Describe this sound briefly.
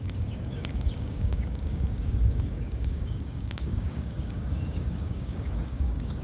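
Large wood-plank bonfire burning: a steady low rumble of flames with scattered sharp crackles and pops from the burning wood.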